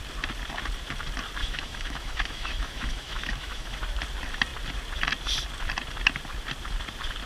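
Footfalls of a pack of runners on tarmac, many quick uneven taps and slaps, over a steady low rumble.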